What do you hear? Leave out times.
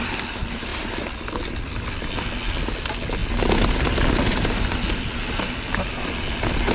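Mountain bike rolling down a dirt singletrack: tyre noise on the dirt, with frequent sharp clicks and rattles from the bike over bumps, and wind on the microphone.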